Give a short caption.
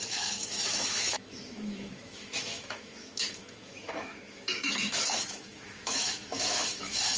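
A spatula scraping and clicking against a non-stick frying pan as whole spices (triphala, kabab chini/cubeb and mace) are stirred while dry-roasting in a little oil, with a light sizzle.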